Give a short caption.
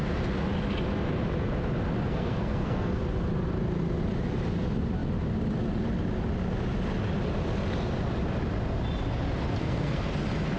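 Car driving through city traffic: steady engine and road rumble with street traffic around it.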